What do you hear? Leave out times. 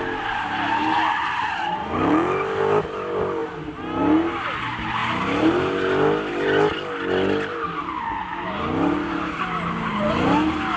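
A Dodge Charger doing donuts.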